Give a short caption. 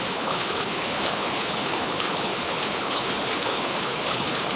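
Heavy rain falling steadily: an even hiss with faint scattered drop ticks.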